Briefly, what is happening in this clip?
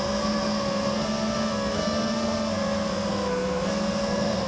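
FPV quadcopter's electric motors and propellers whining, heard through the drone's onboard camera. The pitch wavers up and down with the throttle.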